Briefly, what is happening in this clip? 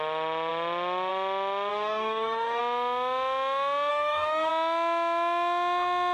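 Civil-defence air-raid siren winding up.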